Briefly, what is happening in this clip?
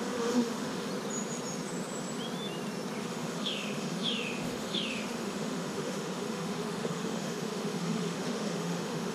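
Honeybees of an opened hive buzzing in a steady hum as the brood frames are inspected. Over it come runs of three to five short, high, falling chirps, several times.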